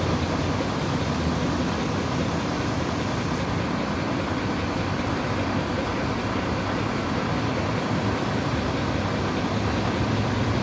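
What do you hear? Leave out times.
Steady rumble and hiss of an idling diesel engine, with a faint low hum.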